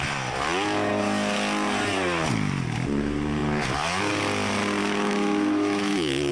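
Motocross dirt bike engine revving hard under load, with the throttle chopped and reopened: the pitch climbs, drops and climbs again three times.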